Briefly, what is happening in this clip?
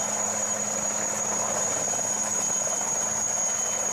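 IAR 330 Puma military helicopter hovering: a steady high turbine whine from its twin turboshaft engines over the continuous rush of the rotor.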